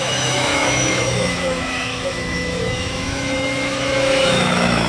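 Radio-controlled model helicopter flying overhead, giving a steady high whine that swells louder twice as it passes.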